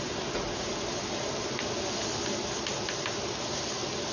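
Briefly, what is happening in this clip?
Butter spread sizzling in an overheated pan that is already smoking, with a steady hiss.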